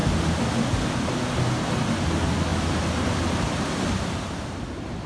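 Flood-swollen Katsura River rushing over a weir: a steady, loud noise of churning muddy water. It drops a little in level about four seconds in.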